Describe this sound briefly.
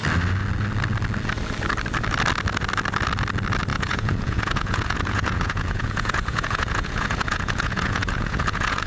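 E-flite Opterra 2 m flying wing's electric motor and pusher propeller running steadily while it taxis, heard through a camera on the airframe.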